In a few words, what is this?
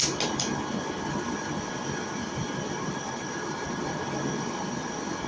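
room noise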